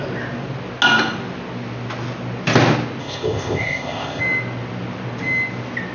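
Microwave oven being loaded and shut. A couple of knocks, then the door closing with a thud a little over two seconds in, followed by three short keypad beeps as the time is set, over a steady low hum.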